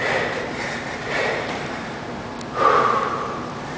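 A man breathing hard from exertion during rapid box jumps: three forceful exhalations about a second apart, the loudest near the end.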